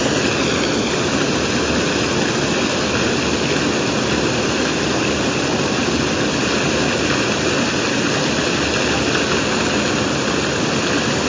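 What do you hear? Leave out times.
Steady, even hiss of outdoor background noise.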